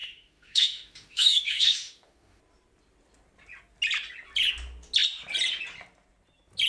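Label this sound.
budgie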